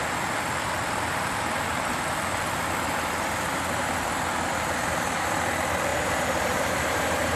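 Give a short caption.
Model boat's double-cylinder oscillating steam engine, a Regner-built marine steam plant sold by Krick, running steadily under way.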